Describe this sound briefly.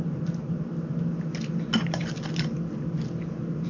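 Small screwdriver and screws clicking and ticking against a GEPRC CineLog35 drone frame and its prop guards during reassembly, in scattered light taps over a steady low hum.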